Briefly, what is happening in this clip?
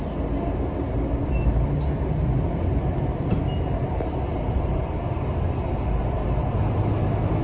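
Passenger train in motion, heard from inside the carriage: a steady, low rumble of the wheels and running gear on the track.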